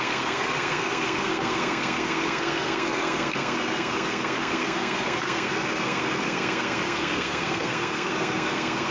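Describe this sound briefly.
Bobcat 418 mini excavator's diesel engine running steadily while the arm digs and swings.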